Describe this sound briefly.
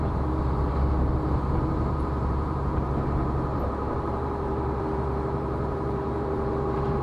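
Rollback tow truck running steadily: a low engine hum with an even, unchanging whine on top.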